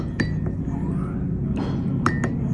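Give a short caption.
Wooden spoon stirring syrupy tea in a ceramic mug: irregular light clinks and knocks against the mug, several leaving a short ring, over a low steady hum.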